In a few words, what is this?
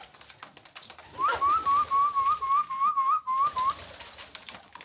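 pigeon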